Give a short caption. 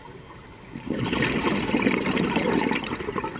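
Scuba diver breathing through a regulator underwater.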